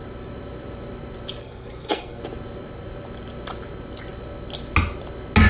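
A metal fork clinks and scrapes against a plate while twirling spaghetti: a series of sharp clicks, scattered at first, then closer together and louder near the end.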